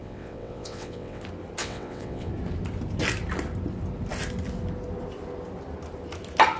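Handling noises: scattered clicks and brief rustles, the loudest a sharp clink about six seconds in, over a faint steady hum.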